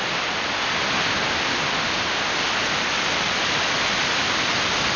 Soundscapes > Urban
WATRSurf-Gulf of Mexico Outgoing Tide from West Beach Pass into Gulf, rushing water, nearby fishermen, surf 10PM QCF Gulf Shores Alabama
Outgoing Tide from West Beach Pass into the Gulf of Mexico, summer, night. Rushing water, nearby fishermen
ambience, beach, fisherman, gulf-coast, nighttime, surf, water, waves